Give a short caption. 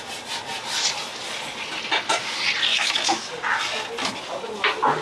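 A wooden baker's peel and baked flatbread scraping and sliding over wood, an irregular series of short rubbing strokes.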